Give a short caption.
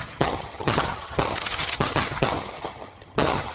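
Aerial fireworks going off in quick succession.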